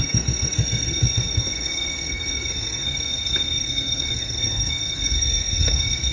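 Railway level-crossing warning bell ringing continuously as a steady high-pitched tone, with low irregular rumbling underneath.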